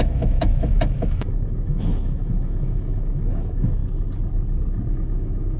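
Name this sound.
steering column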